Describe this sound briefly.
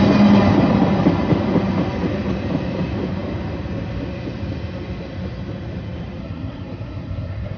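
Intermodal freight cars rolling past on the rails.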